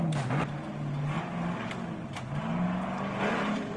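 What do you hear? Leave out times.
Ultra4 off-road race car engine revving in repeated bursts, its pitch rising and falling as the car crawls over rocks.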